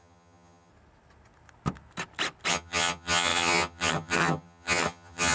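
Cordless drill fastening a bracket to a wooden fence post, starting about one and a half seconds in. It runs in a series of short trigger bursts with one longer run in the middle, where the motor pitch rises and falls.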